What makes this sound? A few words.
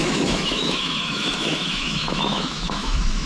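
rooster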